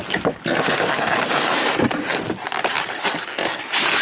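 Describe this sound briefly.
Cardboard box and polystyrene foam packaging shell being handled and slid out of the box.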